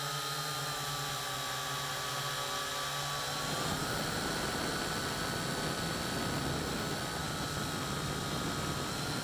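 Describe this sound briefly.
Quadcopter drone's electric motors and propellers whining steadily, heard close up from the drone's own onboard camera. The pitch dips or wobbles briefly a few times as the motor speeds change.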